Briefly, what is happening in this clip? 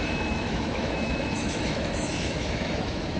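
Steady low rumble of trains moving through a railway station: a locomotive-hauled passenger train pulling away into the distance while an electric multiple unit approaches from afar.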